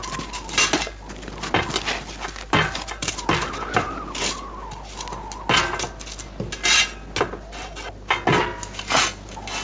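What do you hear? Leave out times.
Irregular sharp metallic clanks and knocks on the steel of a T-34 tank as the crew climb onto the hull and into the turret, some two dozen strikes.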